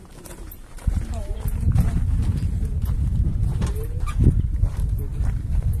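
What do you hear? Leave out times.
Footsteps crunching on a gravel and stone path.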